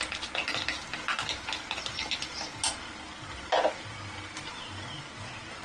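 Hot oil crackling and popping under mutton, yogurt and spice paste in a pot on the flame: scattered irregular pops, with two louder ones a little past the middle.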